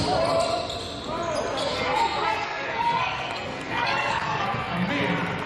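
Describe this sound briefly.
Basketball game sound in a gym: players and spectators calling out, with a basketball bouncing on the hardwood floor, echoing in the large hall.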